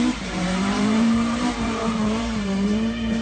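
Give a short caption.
Ford Escort Mk2 rally car's engine revving hard and accelerating away from a stage start.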